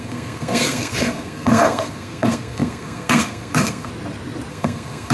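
Slotted steel spoon scraping and stirring thick tomato-onion masala in a kadhai, about eight rough strokes against the pan. The masala is being fried until the oil separates.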